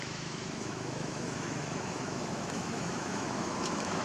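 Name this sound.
ambient noise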